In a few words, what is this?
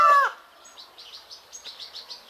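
rooster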